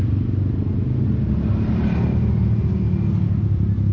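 An engine running steadily close by, a constant low hum with no change in speed.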